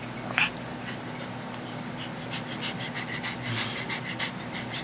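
Small dog sniffing: one short sound under a second in, then from about two seconds in a run of quick, soft sniffs, about five a second.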